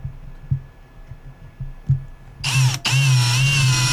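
Cordless drill with a long twist bit spinning up about two-thirds of the way in, with a brief catch, then running at a steady high whine as it bores a hole in a PVC pipe end cap. A few soft knocks come before it.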